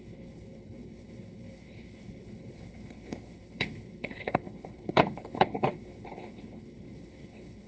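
Hard plastic card holder clicking and knocking against a plastic display stand as it is set in place: a quick run of sharp clicks starting a little before halfway, the two loudest about two thirds in. A faint steady hum sits underneath.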